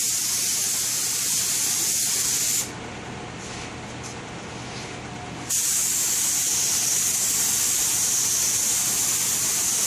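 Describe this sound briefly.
Compressed-air spray gun with a siphon-feed cup, spraying finish: a loud, steady hiss of atomising air.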